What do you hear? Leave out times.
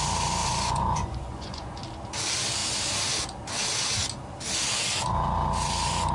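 Airbrush spraying paint onto a fishing lure in many short hissing passes, broken by brief pauses.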